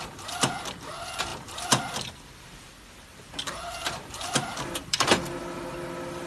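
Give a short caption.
Kingdom DTF printer printing onto transfer film.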